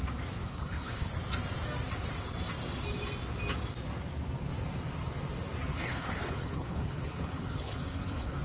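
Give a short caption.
Street traffic running past steadily.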